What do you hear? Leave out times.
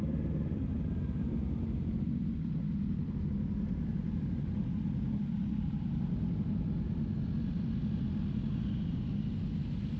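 Kawasaki Z300's parallel-twin engine running at low speed among a group of other motorcycles' engines, a steady low rumble.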